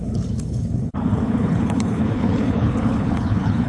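Lockheed C-130H Hercules's four Allison T56 turboprop engines droning steadily as it flies overhead. About a second in, the sound drops out for a moment and comes back fuller, with more hiss above the low rumble.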